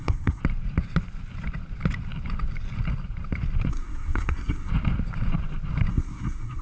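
Mountain bike riding over a rough dirt singletrack: irregular sharp knocks and rattles from the bike over bumps, over a steady low rumble.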